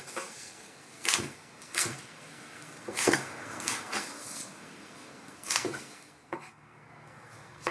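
A chef's knife chopping fresh coriander on a bamboo cutting board: about ten quiet, unevenly spaced knife strikes against the wood.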